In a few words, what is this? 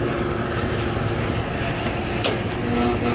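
machinery hum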